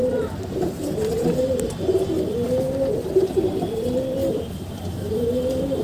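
Pigeons cooing, a continuous run of low rolling coos one after another.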